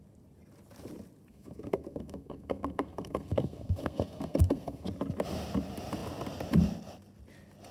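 Rabbit rooting through dry hay: dense crackling and rustling of the straw with quick crunches, starting about two seconds in. One louder thump comes near the end.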